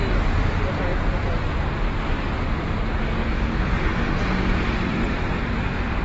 walking on the Road, Traffic Sound, Motorcycle Sound, Pedestrians on the road, Various shops voices, Binaural recordings, Zoom H4n+ Soundman OKM II